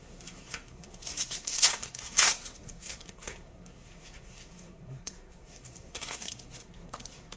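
A sports card pack's wrapper crinkling and tearing in a few quick rustles about one and a half seconds in, followed by fainter rustling as the cards are handled.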